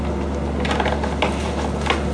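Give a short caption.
Scattered light clicks and taps from J-band resistance tubing and its anchor clip as the band is pulled through repeated overhand throwing motions. A steady low hum runs underneath.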